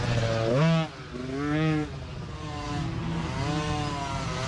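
Small 50cc two-stroke micro dirt bike engines revving up and down in quick surges, then settling into a steadier note that climbs slowly.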